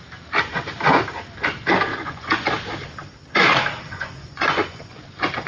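Sickle blade on a long harvesting pole hacking and scraping at an oil palm frond stalk, in about seven irregular rough strokes, the loudest about three and a half seconds in.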